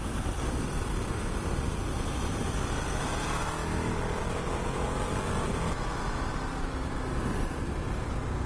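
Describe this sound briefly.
Ducati Monster's 937 cc V-twin engine running under way, its pitch rising and falling with the throttle through the bends, over a steady rush of wind noise.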